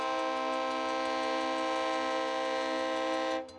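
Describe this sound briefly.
Freight train's air horn sounding several long blasts as it approaches a grade crossing, with a crossing bell ringing rapidly in the gaps between blasts.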